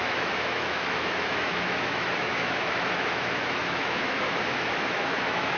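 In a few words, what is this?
hiss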